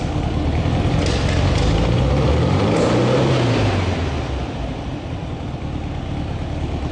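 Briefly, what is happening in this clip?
Air-cooled VW flat-four engine with twin carburetors running through a stainless steel SS143 Super Sport exhaust: idling.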